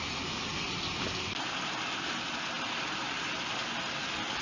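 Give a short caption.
Bathtub tap running steadily, water pouring into the tub as it fills, with one brief knock late on.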